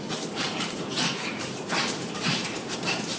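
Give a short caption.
Two Shih Tzu puppies play-fighting on a tile floor.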